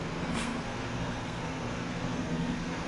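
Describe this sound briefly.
Class 172 Turbostar diesel multiple unit running on the rails.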